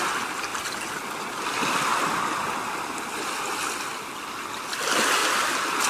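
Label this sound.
water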